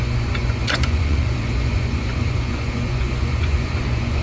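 One sharp click about a second in, with a few fainter ticks, from hands working at the plastic wire-harness connector on the ignition coil pack to release its lock. A steady low rumble runs underneath.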